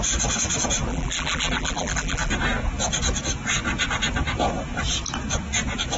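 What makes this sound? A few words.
marker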